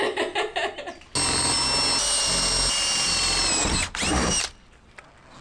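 Cordless drill boring into a van's sheet-metal roof. It runs steadily for about two and a half seconds, sags slightly as it stops, then gives one short second burst.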